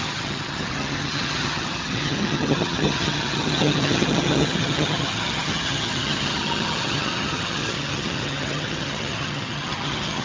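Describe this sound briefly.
Busy road traffic noise, with an orange Volvo semi-truck pulling a curtainsider trailer passing close by.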